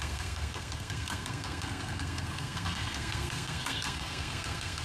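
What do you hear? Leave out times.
Lá lốt-wrapped beef rolls grilling over a charcoal clay stove: frequent small crackles and pops from the coals and the leaves.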